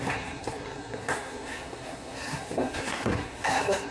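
Paper flash cards and a cardboard box being handled: a few short rustles and light knocks, with the loudest, deepest thump about three seconds in as a stack of cards is set down on the wooden table.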